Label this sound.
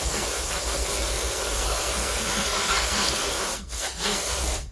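aerosol spray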